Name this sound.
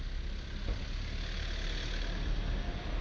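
traffic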